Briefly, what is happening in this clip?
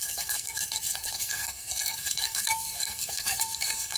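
Wooden spoon stirring sunflower oil and ground spices in a clay pot, tapping and scraping against the pot's sides. Many strokes set off a brief ringing tone from the pot.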